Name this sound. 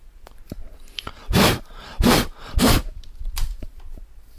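blowing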